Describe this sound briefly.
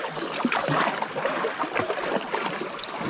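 Small waves lapping and sloshing irregularly against the rocks below.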